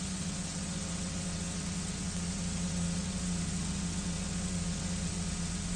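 Steady hiss with a low electrical hum and no other sound: the noise floor of a home-movie film transfer that has no soundtrack of its own.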